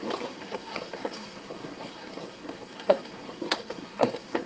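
Scattered light clicks and taps of a screwdriver and plastic parts being handled on a Toyota Super Jeans J34 sewing machine's housing, with a few sharper clicks from about three seconds in.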